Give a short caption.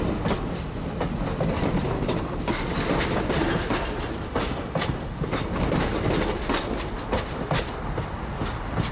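Steam train passing close by.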